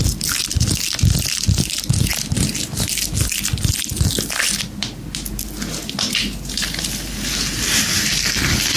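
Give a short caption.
Wet, soapy hands rubbing close to the ears of a 3Dio binaural microphone, making many small crackling, popping and squelching sounds.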